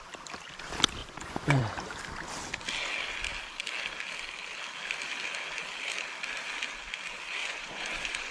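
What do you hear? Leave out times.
Steady rushing of river water flowing through a trout stream.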